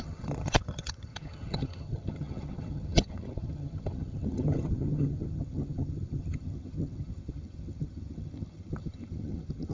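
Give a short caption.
Low, irregular rumbling and knocking on a GoPro action camera's microphone, the wind and handling noise of the camera being carried and moved.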